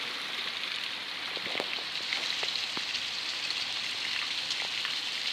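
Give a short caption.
Steady rain falling on roofs and pavement: an even hiss, with scattered drops ticking close by.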